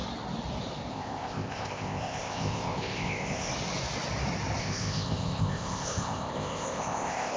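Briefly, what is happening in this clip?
IVECO Daily minibus pulling away from a stop and accelerating into traffic, its engine running under load amid steady road noise from other vehicles.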